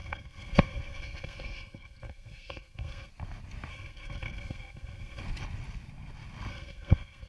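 Low rumbling wind and handling noise on a body-mounted camera's microphone, with scattered small clicks and two sharp knocks, one about a second in and one near the end. The sound cuts off abruptly a little after seven seconds.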